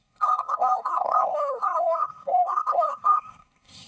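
Zebra dove and spotted dove cooing together: a fast run of short rising-and-falling notes at two pitches, higher and lower interleaved. It begins about half a second in and lasts about three seconds.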